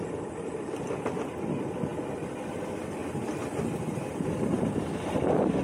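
Motorcycle running while being ridden: a steady engine and road rumble, growing louder near the end.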